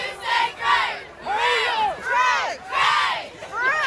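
A squad of cheerleaders shouting a chant in unison: a string of about five drawn-out calls that rise and fall in pitch.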